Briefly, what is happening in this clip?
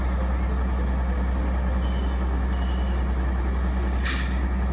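Diesel engine of a three-axle hook-lift truck idling steadily.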